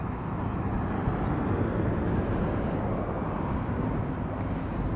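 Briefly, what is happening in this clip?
Motor vehicle noise beside a road.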